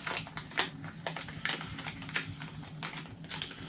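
Plastic lure packaging crinkling and rustling in quick, irregular crackles as packs of soft plastic fishing baits are handled, over a low steady hum.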